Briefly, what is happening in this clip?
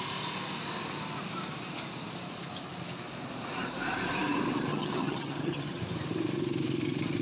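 Traffic at a road bend.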